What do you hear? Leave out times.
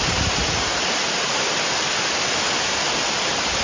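Steady rushing of water from a forest stream or waterfall, an even hiss that holds throughout. A few low bumps come through.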